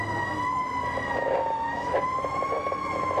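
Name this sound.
fire siren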